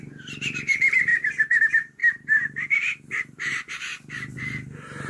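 Domestic cat purring close to the microphone, a low steady rumble. From about half a second in until near the end, a bird sings a rapid run of high chirps that are louder than the purr.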